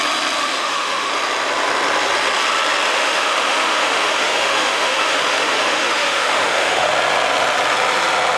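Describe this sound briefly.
Jigsaw running steadily as its blade cuts a curved live edge through a thick wooden slab countertop.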